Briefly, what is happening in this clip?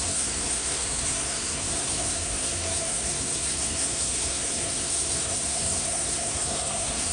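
Steady rushing hiss of air, as from a ventilation blower inside a ship's hull.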